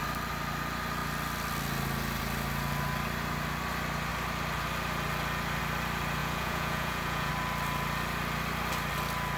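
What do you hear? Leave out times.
Engine of a Rayco RG 1625 stump grinder running steadily, its note shifting a few times as the cutter wheel takes changing load at the stump.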